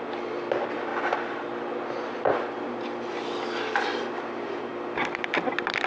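Kitchen handling noise at a mixing bowl: a few single sharp knocks, then a quick run of clatters about five seconds in, as frosting and cake are worked in the bowl. A steady low hum runs underneath.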